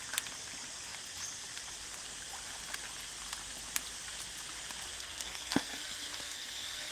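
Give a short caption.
Scattered light clicks and taps as bamboo skewers are worked through a whole raw chicken by hand.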